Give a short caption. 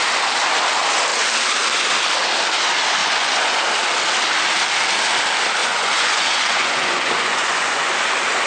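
Steady rain hiss.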